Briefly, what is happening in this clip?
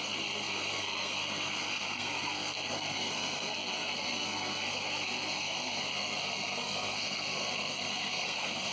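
Aquarium filtration running: a steady, unbroken rush of water from the tank's pump and filters.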